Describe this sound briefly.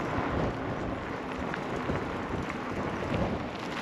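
Wind buffeting the microphone: a steady rumbling rush with no pitch.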